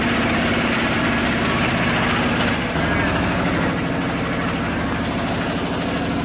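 Engine of a small wooden motor boat running steadily with a fast, even throb, under a hiss of wind and water; the tone shifts slightly about two and a half seconds in.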